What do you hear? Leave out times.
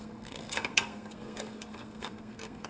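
Scattered small metallic clicks and scrapes of a hand tool working a steel cotter pin, bending its legs over on a castle-nutted bolt.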